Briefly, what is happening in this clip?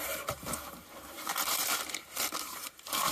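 Cardboard parts box being opened and handled: an irregular series of crinkly rustles and scrapes as the flaps are folded back and a tie rod end is lifted out.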